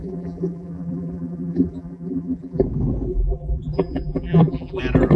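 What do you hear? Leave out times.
Cabin noise of a vehicle creeping over a dirt campground track: a low engine and road rumble with knocks and rattles.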